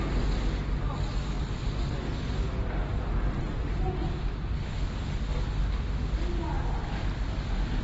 Transformation of the old paper mill, Child, skateboard, Traffic sound, Binaural recordings, Sony PCM D100+ Soundman OKM II
Wujie Township, Yilan County, Taiwan, 6 November 2017